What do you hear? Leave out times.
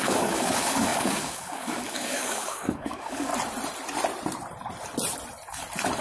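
Water sloshing and splashing in an above-ground frame pool as a man wades and pushes the water back and forth to whip up waves.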